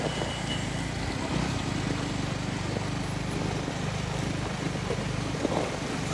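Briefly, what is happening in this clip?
Honda CB150R motorcycle's single-cylinder engine running while riding, with wind buffeting the microphone, its note shifting as the speed changes.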